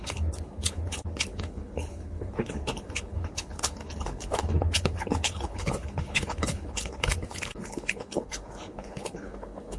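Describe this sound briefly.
Close-up sounds of a man eating rice and curry with his hand: chewing, wet lip-smacking and mouth clicks, with fingers working the food on the plate.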